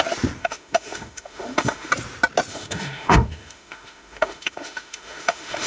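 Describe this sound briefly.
Scattered clicks, taps and knocks of lunch containers and utensils being handled in a car cabin.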